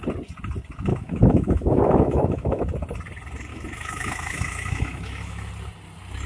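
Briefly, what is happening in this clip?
Swaraj 735 FE tractor's diesel engine running under load as it drags a tine cultivator through dry soil, the sound coming and going in loud, uneven surges.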